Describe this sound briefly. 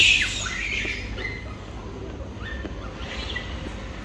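Infant rhesus macaque squealing.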